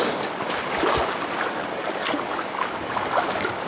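Fast, shallow water of a small creek running steadily over gravel, with a few faint splashes and a light knock from the water and landing net.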